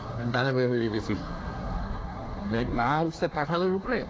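A man speaking two short phrases over the steady low rumble of a Yamaha MT-15 motorcycle being ridden in traffic, engine and wind noise mixed together.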